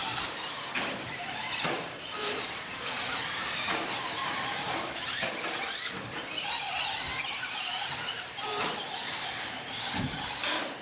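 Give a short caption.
1/10-scale two-wheel-drive short course RC trucks racing: the high-pitched whine of their motors and drivetrains rising and falling in pitch as they accelerate and brake, with scattered knocks from landings and bumps.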